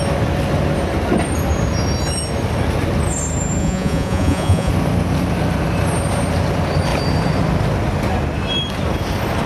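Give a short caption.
Diesel engines of wooden abra water taxis running close by at the pier: a steady low rumble with a constant higher hum on top.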